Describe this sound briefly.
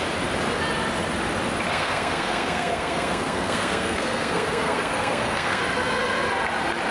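Ice hockey game sound in a near-empty rink: a steady wash of rink noise under scattered short shouts and calls from players, with a few sharp knocks along the way.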